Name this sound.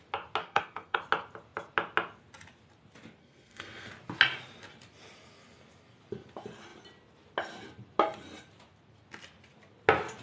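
knife chopping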